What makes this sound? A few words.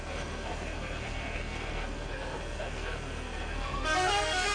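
vehicle horn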